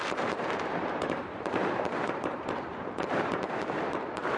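A 100-shot fireworks cake firing its shots in sequence: sharp bangs and pops, several a second, over a steady hiss and crackle of bursting stars.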